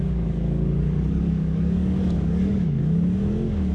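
Side-by-side UTV engine running under varying throttle while crawling over a rutted dirt trail, its pitch dipping about three seconds in and rising again.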